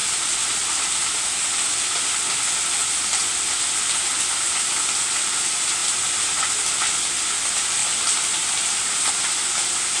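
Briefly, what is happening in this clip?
Corned beef hash sizzling steadily in a frying pan on high heat, with a few faint pops now and then.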